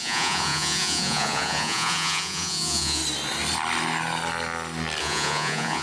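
Align T-Rex 600E electric RC helicopter's rotor and motor running, the buzz wavering up and down in pitch as the rotor speed and load change during stunt flying, with a brief dip just after the start.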